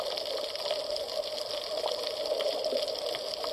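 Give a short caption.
Underwater ambience on a coral reef recorded with the camera submerged: a steady wash of water noise with constant fine crackling clicks.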